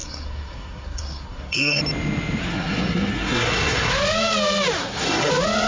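FPV quadcopter's electric motors starting suddenly about one and a half seconds in and spooling up as it takes off: a whine whose pitch rises and falls with the throttle, dipping sharply once near the end. Before the motors start, a few birds chirp faintly over a low hum.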